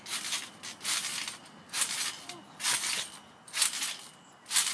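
A trampoline being bounced on: the mat and its springs sound with each landing, about once a second, in a steady rhythm. A faint voice is heard between bounces.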